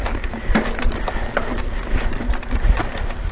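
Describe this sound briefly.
Mountain bike riding fast down a dry, dusty forest singletrack, heard from on the bike: a steady rumble of tyres on dirt with constant rattling, clicks and knocks as the bike goes over bumps and roots.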